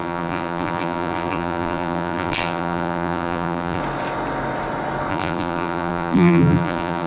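One sharp crunch about two seconds in as teeth bite through a crispy fried chicken sandwich, over a steady background hum. A short falling hummed "mm" follows near the end.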